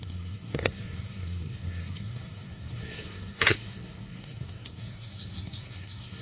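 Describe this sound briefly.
Close rustling of leaves and grass, with sharp clicks and knocks, as a hand parts the plants and works in the soil right by the microphone. A faint, rapid, high chirping comes and goes a few times in the background.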